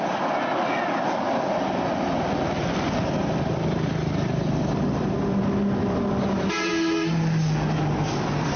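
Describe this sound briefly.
Heavy highway traffic: buses and trucks driving past, a steady run of engine and tyre noise.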